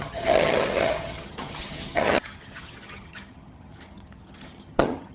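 Liquid poured into a plastic bag packed with ice, a dense splashing pour that cuts off suddenly about two and a half seconds in. A single sharp knock follows about five seconds in.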